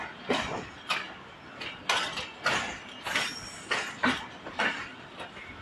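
Wheels of the slowly departing Millat Express coaches clanking over rail joints and points: a run of sharp metallic knocks at uneven spacing, roughly one or two a second.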